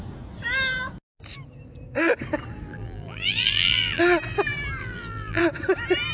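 A cat gives a short meow about half a second in; then two domestic cats in a face-off yowl at each other, long wavering wails that rise and fall in pitch, several in a row.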